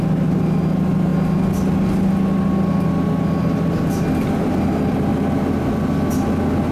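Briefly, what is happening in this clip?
Inside the cabin of a Mitsubishi Fuso Aero Midi MK bus, its 6M61 six-cylinder diesel engine running under way.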